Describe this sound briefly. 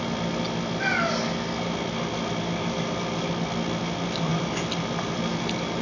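Window air conditioner running with a steady mechanical hum.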